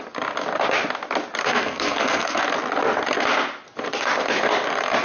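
Clear plastic clamshell packaging crinkling and crackling as hands grip it and pry it open at its corners, in two stretches with a short break about three and a half seconds in.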